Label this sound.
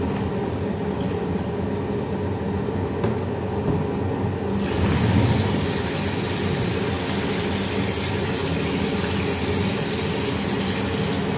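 water tap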